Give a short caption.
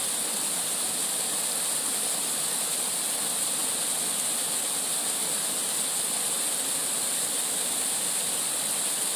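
Small waterfall splashing into a shallow rock pool: a steady hiss of falling water, heavy in the treble with little low rumble.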